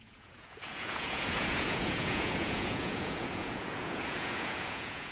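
Surf breaking on a beach: a rush of whitewater that comes in abruptly about half a second in, holds for a few seconds and fades away near the end.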